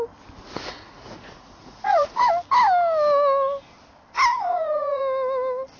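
Dog whining: a string of high, pleading whines, each sliding down in pitch. There are two short ones about one and a half seconds in and two longer ones held for about a second each.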